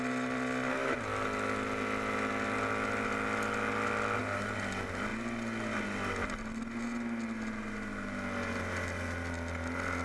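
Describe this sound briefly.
A vintage heavyweight road-racing motorcycle's engine, heard from on board the bike, running at high revs.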